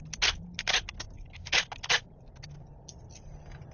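Small metal parts clicking and scraping as ignition coils and their bolts are taken off an outboard motor: a quick run of sharp clicks in the first two seconds, then fainter handling noise over a low steady hum.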